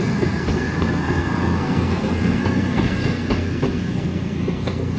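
Class 221 Super Voyager diesel multiple unit running past: a steady low rumble, with its wheels clicking over rail joints.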